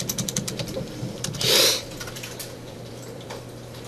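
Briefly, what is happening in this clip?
Typing on a computer keyboard: a quick run of keystrokes.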